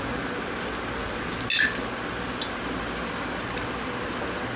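Metal cutlery clinking sharply against a glass plate once, a little under two seconds in, with a fainter clink shortly after, over steady low room noise.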